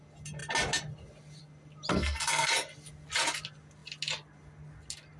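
Metal clinks and clanks from the steel fuel-tank strap and its fixings being worked loose under the van, a loud cluster about one and a half seconds in that begins with a dull thump, then a few lighter clicks.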